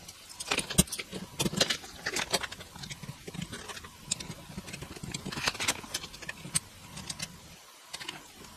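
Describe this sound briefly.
Plastic keycaps being pulled off and pressed onto the Cherry MX Silent Red switches of a mechanical keyboard: irregular small clicks and taps, a few louder than the rest.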